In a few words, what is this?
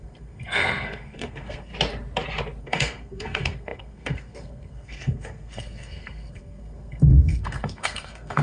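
handling noise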